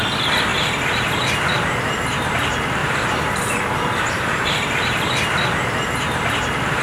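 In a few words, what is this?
birds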